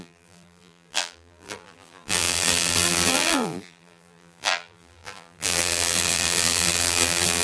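Old Matco air impact wrench hammering on the half-inch axle flange bolts of a Chevy 14-bolt full-floating axle hub, in three bursts: a short one at the start, another about two seconds in, and a longer one of about two seconds near the end. A whine rises and falls inside the first two bursts.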